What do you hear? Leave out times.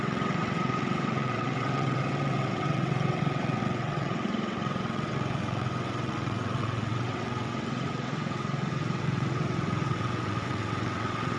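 Small engine of a BRRI hydrotiller (walk-behind paddy tiller) running steadily, with a steady high-pitched whine over the engine hum.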